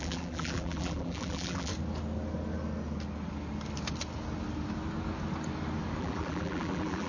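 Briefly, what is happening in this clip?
Kubota SVL75 compact track loader's diesel engine running steadily under working load, its pitch shifting a few times.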